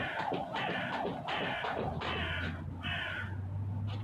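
Skipping rope ticking on paving stones in a quick, even rhythm, while a bird caws harshly several times.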